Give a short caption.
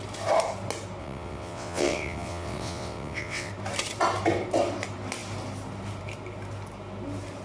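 Raw eggs being cracked open with a spoon over a bowl: irregular sharp taps and crackles of shell breaking, over a low steady hum.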